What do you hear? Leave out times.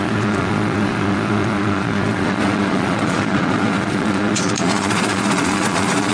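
Small electric motor of a tumbler cup turner humming steadily as it spins the cup.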